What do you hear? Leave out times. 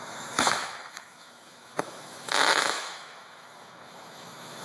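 Roman candle firing shot after shot: a sharp pop.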